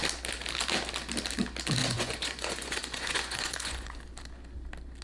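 Crinkling of a Quavers crisp packet being handled and turned over. The crinkle is dense for the first three seconds or so, then thins to sparser, lighter rustles.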